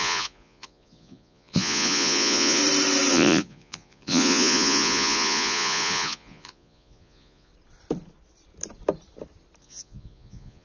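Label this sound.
power driver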